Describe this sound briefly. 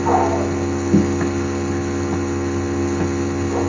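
A steady electrical mains hum, over which high heels tap and scuff on a tiled floor in a dozen or so faint, irregular clicks as the wearer shifts her feet.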